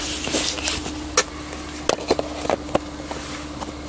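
Handling noise: a few sharp knocks and clicks, the loudest about two seconds in, over a steady low hum.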